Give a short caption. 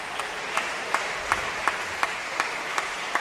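Concert-hall audience applauding.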